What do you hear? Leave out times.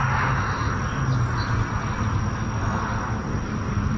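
Insects trilling steadily at one high, unchanging pitch.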